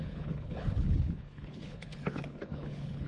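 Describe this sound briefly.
Mountain bike riding over a dirt forest singletrack: tyre and trail noise with wind on the microphone, broken by frequent knocks and rattles as the bike goes over bumps and roots.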